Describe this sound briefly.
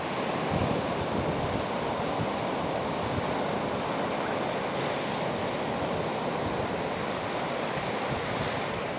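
Sea surf: small waves breaking and washing up a sandy beach, a steady rush of foam. Gusts of wind buffet the microphone now and then.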